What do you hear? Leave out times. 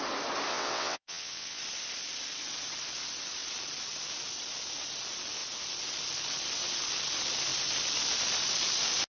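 Istobal M'Nex 25 car wash spraying water over a car, a steady hiss of spray.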